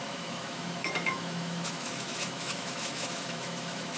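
Nonstick wok knocked against the gas stove's metal grate about a second in, a single sharp clink that rings briefly, then faint, irregular crackling as the oil heats in the pan.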